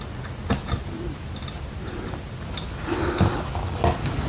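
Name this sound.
soldering iron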